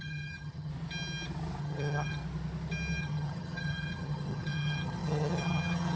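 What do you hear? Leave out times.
Loaded dump truck's diesel engine running as it backs up.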